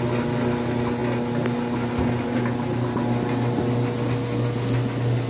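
Glass vacuum coffee pot bubbling and gurgling faintly as the last of the brewed coffee is sucked down through the filter into the lower pot and air is drawn in behind it: the end of the vacuum drawdown. A steady electrical hum is the loudest thing throughout.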